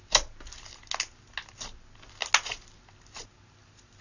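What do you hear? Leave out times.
Clear glue slime mixed with black eyeshadow being kneaded, stretched and poked by hand, giving irregular sharp clicks and pops with a soft sticky crackle between them.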